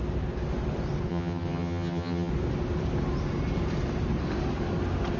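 Forest ambience: a steady, high-pitched insect drone over a low, even background rumble.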